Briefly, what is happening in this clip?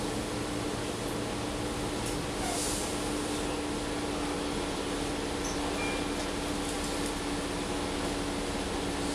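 Interior drone of a New Flyer XDE40 diesel-electric hybrid bus (Cummins L9 engine, Allison EP40 hybrid drive): a steady hum with a held tone while the bus stands.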